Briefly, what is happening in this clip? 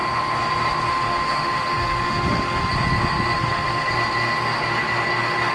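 Electric refrigeration vacuum pump running steadily, a high whine over a low hum, evacuating an R32 air-conditioner system after a leak so that no air is left mixed in the lines.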